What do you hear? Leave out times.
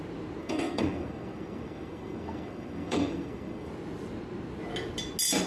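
Metallic clinks and knocks from hands working at a CNC router's spindle head: a few single knocks.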